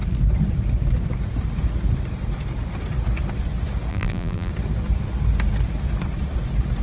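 Jeep driving on a dirt road, a steady low rumble of engine, tyres and wind, with scattered ticks of raindrops striking the vehicle.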